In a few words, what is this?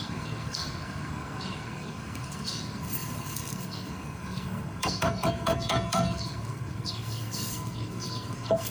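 hammer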